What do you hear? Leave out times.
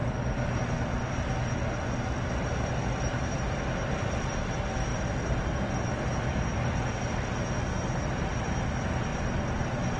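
Jetfoil gas turbines running at low speed: a steady high whine over a loud, even rush of the engines and water jets.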